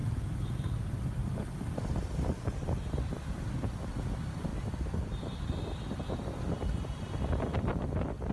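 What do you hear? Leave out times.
City traffic heard from the back of a moving motor scooter: a steady low rumble of engine, tyres and wind on the microphone.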